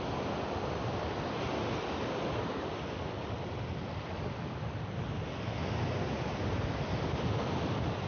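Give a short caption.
Black Sea surf breaking on a sandy beach.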